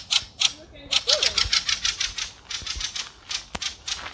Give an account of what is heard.
Bird call funny
Recording some funny bird noise
bird, call, chirp, Funny, small, tweet